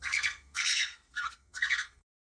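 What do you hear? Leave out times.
Cockatiel mating calls, played as a breeding-stimulation recording.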